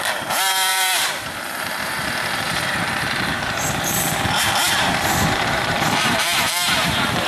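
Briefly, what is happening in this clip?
Small gas-powered two-stroke engines of large-scale radio-controlled cars revving hard, their high-pitched buzz rising and falling.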